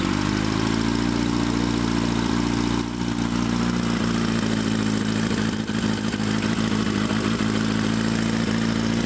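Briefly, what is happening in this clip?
A 1980 Yamaha XJ650's inline-four engine cold-starting.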